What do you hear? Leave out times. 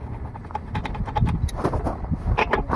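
Metal hand tools and small compressor fittings clinking and rattling as they are handled. There is an irregular series of sharp metallic clicks and taps.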